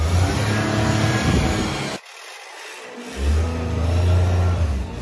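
Maruti Suzuki 800's small three-cylinder petrol engine running with the revs held up. It drops away briefly about halfway, then picks up again.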